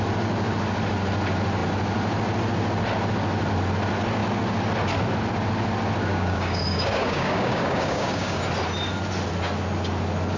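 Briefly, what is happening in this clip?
Hydraulic demolition excavator's diesel engine running steadily under load, with short high-pitched metal squeals, creaks and occasional clanks as its attachment works at the steel girders of an overhead bridge crane.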